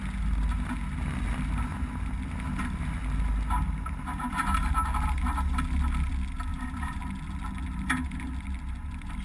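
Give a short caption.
Cummins 6CTA8.3 inline-six turbo diesel of an M923A2 5-ton 6x6 military truck running steadily as the truck drives over dirt, heard from a camera on the outside of the cab door, with a deep rumble and occasional knocks and rattles.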